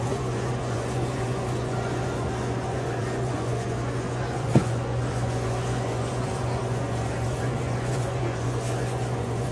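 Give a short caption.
Steady hum of restaurant kitchen machinery.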